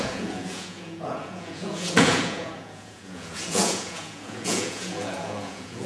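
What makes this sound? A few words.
body falls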